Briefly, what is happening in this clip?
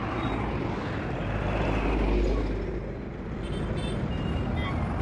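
Highway traffic passing close by: loaded diesel trucks, a tipper and a tanker, with motorcycles and a car. Engine drone and tyre noise swell and fade as each vehicle goes past.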